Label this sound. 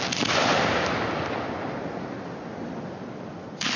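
fireworks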